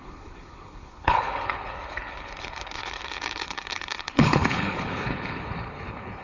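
Aerial fireworks shells bursting: a sharp bang about a second in, then a stretch of rapid crackling, then the loudest boom a little past four seconds, which echoes away.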